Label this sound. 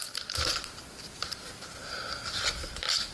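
card pack wrapper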